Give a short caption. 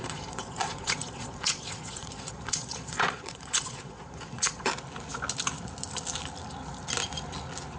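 Fried chicken being bitten and chewed close to the microphone: scattered crisp crunches and mouth sounds.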